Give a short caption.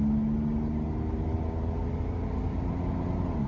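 1997 Chevrolet Camaro's 3.8-litre V6 heard from inside the cabin, accelerating through the gears.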